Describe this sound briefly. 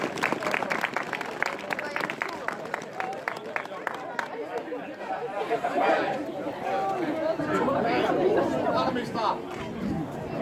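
A group of men giving a loud drawn-out cheering shout.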